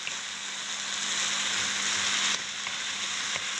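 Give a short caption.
Diced white squash and carrots sizzling in a non-stick frying pan while a spatula stirs them, with a few short taps and scrapes of the spatula against the pan.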